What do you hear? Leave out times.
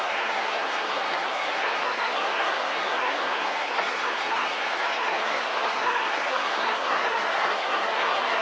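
Rain and wind, a steady even hiss that does not change.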